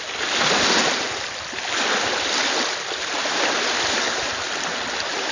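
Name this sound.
waves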